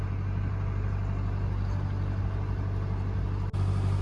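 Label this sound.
boat engine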